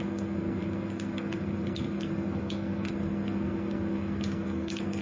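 Whole spices frying in hot mustard oil in a kadai: a steady sizzle with scattered sharp pops as the black mustard seeds begin to crackle, a sign that the tempering is ready. A steady low hum runs underneath.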